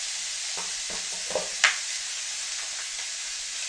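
Pork belly pieces sizzling as they fry in an aluminium pan while a wooden spatula stirs and scrapes them, with a few knocks of the spatula against the pan, the sharpest a little under two seconds in.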